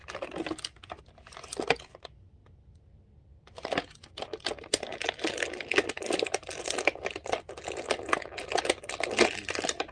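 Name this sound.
plastic packaging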